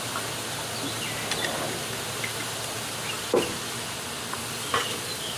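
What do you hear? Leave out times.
Cauliflower fried rice sizzling on a hot homemade flat-top griddle, a steady hiss.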